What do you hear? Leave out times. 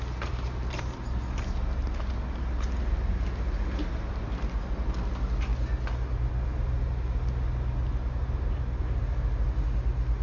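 Steady low rumble of a motor vehicle running.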